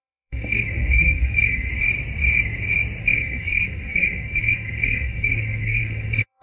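Cricket chirping: a steady high trill that swells in even pulses about two and a half times a second, over a faint low rumble. It starts and stops abruptly.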